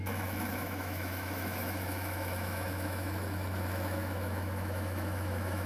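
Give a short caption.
Mustang 2054 skid steer's diesel engine running steadily under load, with the hiss and grind of its hydraulic coatings-removal head working across wet concrete.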